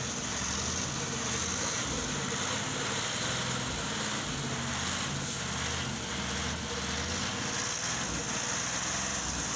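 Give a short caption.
Heavy diesel engines running steadily: a dump truck driving through mud close by, with a Hitachi crawler excavator working.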